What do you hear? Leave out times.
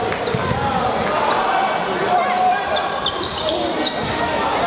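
A basketball dribbling and bouncing on a gym floor during play, with a constant chatter of spectators echoing through the large hall.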